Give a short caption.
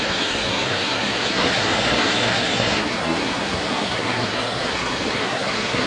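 Steady rush of many distant waterfalls falling down a cliff, an even hiss of falling water with no separate splashes.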